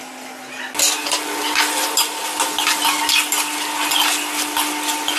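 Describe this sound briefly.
Steel ladle clinking and scraping against a metal karahi as chicken pieces are stirred and fried in hot oil, with a light sizzle under the irregular clinks.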